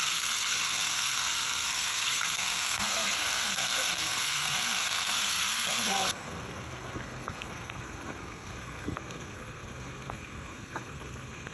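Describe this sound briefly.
Meatballs in tomato sauce sizzling in a frying pan on a portable gas stove, a steady hiss.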